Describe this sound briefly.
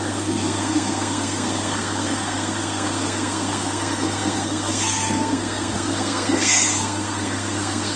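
Hyco push-button electric hand dryer running: a steady rush of air over a low motor hum and a faint steady whine.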